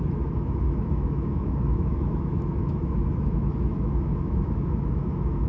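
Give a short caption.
Steady cabin drone inside a Boeing 737-800 airliner: a deep, even rumble from the running CFM56 engines and air.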